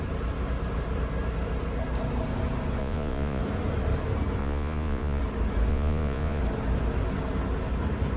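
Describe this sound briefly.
Semi-truck's diesel engine running with a steady low rumble, heard from inside the cab as the rig rolls slowly.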